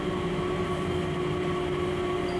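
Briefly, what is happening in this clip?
Inside an airport Skytrain people-mover car under way.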